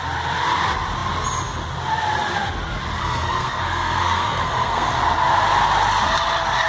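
Several stunt cars' engines revving as the cars drift and spin, with wavering tyre squeal.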